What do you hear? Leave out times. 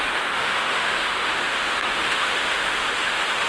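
Flood water rushing and splashing against the side of a 4x4 as it drives through a flooded street.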